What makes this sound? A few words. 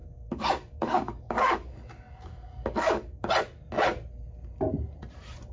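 hand file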